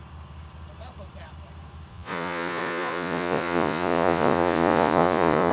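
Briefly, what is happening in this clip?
An engine idles with a steady low pulsing hum.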